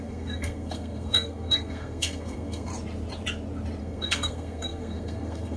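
Metal chopsticks tapping and clinking against ceramic bowls while eating, a scattered string of light clicks with the sharpest about a second in, over a low steady hum.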